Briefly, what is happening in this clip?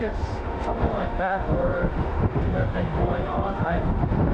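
Wind buffeting the microphone during an e-bike ride: a dense, steady rumble with wavering tones that rise and fall over it.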